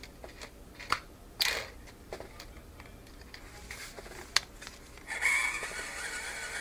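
A few light clicks and handling knocks, then from about five seconds in a steady whir with a thin whine from the 1:18 scale 6x6 RC truck's small electric motor and gear drivetrain spinning its wheels.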